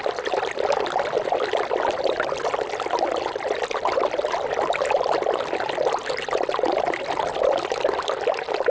neoscenes: Mint Wash tributary snow melt
AZ, USA